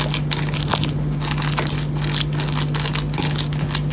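Metal fork stirring soft mashed potatoes and milk in a bowl: irregular light scraping and clicking of the fork against the bowl, with one louder click near the end.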